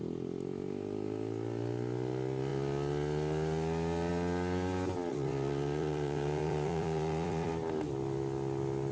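Yamaha R15 V3's 155 cc single-cylinder engine running through an R9 aftermarket racing exhaust, accelerating hard through the gears. The pitch climbs, drops at an upshift about four and a half seconds in, climbs again, and drops at another shift about seven and a half seconds in.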